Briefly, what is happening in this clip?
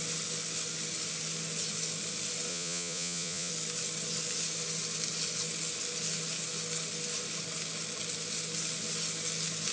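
Diced bacon and onion sizzling steadily in oil in a frying pan over medium-high heat, stirred with a spatula, over a steady low hum.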